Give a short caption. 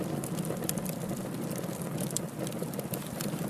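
Wood fire in a fireplace crackling, with scattered sharp pops over a steady low rush of flame.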